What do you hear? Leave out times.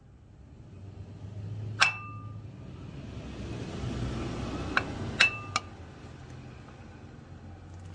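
Steel wrenches and hand tools clinking against each other in a toolbox drawer as they are moved, about ten irregular sharp clinks, several with a brief metallic ring.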